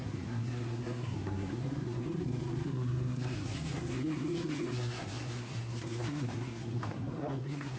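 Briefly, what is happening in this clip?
A motor running steadily with a low hum, with a few short clicks and knocks over it.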